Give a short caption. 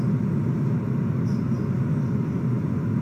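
Steady, even rumble of a moving vehicle, heard from inside it.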